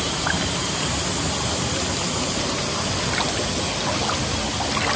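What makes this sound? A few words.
stream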